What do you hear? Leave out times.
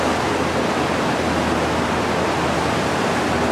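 Ocean surf breaking over a rocky shore: an even, unbroken wash of noise with no single wave crash standing out.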